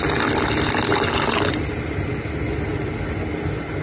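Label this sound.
simmering sauce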